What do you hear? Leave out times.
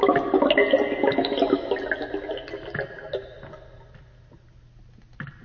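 Air from a tire pump bubbling underwater, heard through a hydrophone with added reverb.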